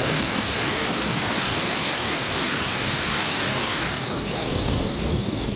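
Wind rushing over the microphone of a Pegasus Quantum 912 flexwing microlight trike in flight, with the engine running beneath it. The rush is loudest for about the first four seconds, then eases.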